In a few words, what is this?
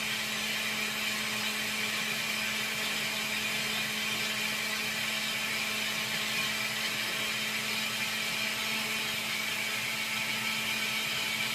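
blender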